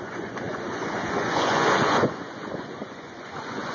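Wind buffeting the phone microphone over small waves washing in the shallows, with a louder rush of noise about two seconds in that cuts off abruptly.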